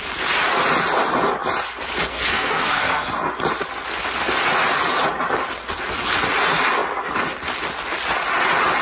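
Rubber-gloved hands repeatedly squeezing a soapy, foam-laden sponge in rinse water: wet squelching and crackling of suds that swells and eases with each squeeze, with a few sharp pops.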